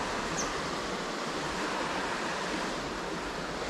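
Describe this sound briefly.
A shallow, stony river running over a riffle: a steady rush of flowing water.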